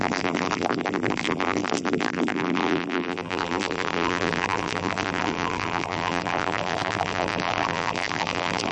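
Bottle-recycling machine running with its green button pressed: a steady motor hum under a dense clatter of many clicks as the plastic bottles in its hopper are carried away.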